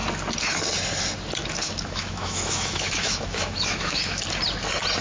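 Several people slurping noodles and chewing, with irregular wet sucking and smacking sounds.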